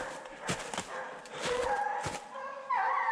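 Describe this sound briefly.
Pack of scent hounds baying as they run a wild boar's track, several dogs crying at once.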